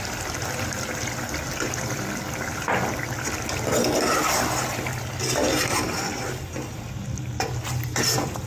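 Metal slotted spoon scraping and clinking against a steel cooking pot in separate strokes, stirring yogurt into frying chicken pieces, over a steady low hum.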